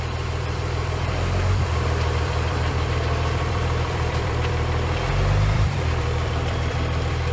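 Concrete mixer truck's diesel engine running steadily with a low hum, briefly speeding up about five and a half seconds in and then settling back.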